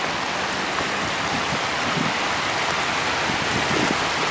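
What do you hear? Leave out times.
Small sea waves washing and breaking in shallow water: a steady rush of water with soft low splashes now and then.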